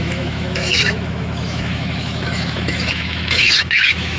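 Masala-coated fish pieces frying in a metal kadhai, sizzling steadily, while a metal spatula stirs and scrapes against the pan. The scraping strokes come about a second in and louder near the end.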